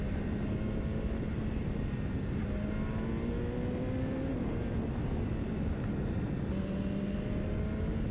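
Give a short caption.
BMW S1000R's inline-four engine running at a steady road speed.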